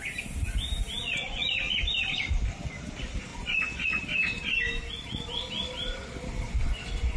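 A bird calling: two quick runs of short, repeated falling chirps, the first about half a second in and the second about three and a half seconds in. Irregular low thumps lie underneath.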